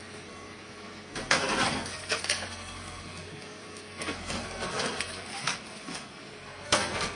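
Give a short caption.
A bulldozer demolishing a mud-walled house and its boundary wall. The engine hums while clattering crashes of breaking wall and falling debris come in several bursts.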